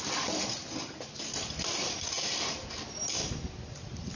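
Handling noises from the fiberglass lower engine cowling being worked at by hand: a string of about five short scrapes and knocks, with a thump near the end.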